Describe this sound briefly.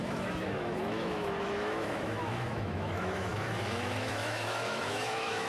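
Several stock-car engines from the over-1800 cc modified class revving hard and rising and falling in pitch, overlapping one another, as the cars race on a dirt track.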